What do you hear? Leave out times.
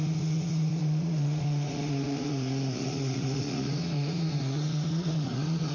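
Turbocharged diesel engine of a Super Sport class pulling tractor at full load, dragging the weight sled.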